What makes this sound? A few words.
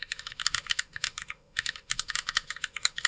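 mechanical keyboard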